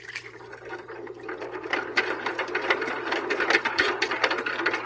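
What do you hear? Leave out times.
A few faint clicks.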